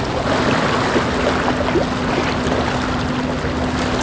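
Small sea waves washing and lapping around the rocks of a rock wall, a steady sloshing hiss. A faint, steady low hum joins about half a second in.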